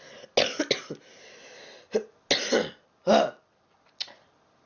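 A boy coughing and clearing his throat in several short, harsh bursts, followed by a single click; then it goes quiet.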